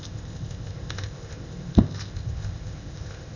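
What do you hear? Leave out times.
A spoon stirring thick chocolate cake batter in a ceramic mug: faint, soft squishing and scraping.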